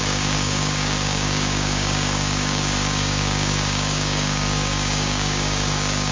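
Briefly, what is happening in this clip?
Steady static hiss with a constant low electrical hum, unchanging throughout, with no other sound standing out.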